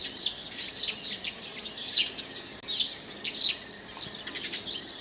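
Small birds chirping: many short, high chirps, several a second, without a break.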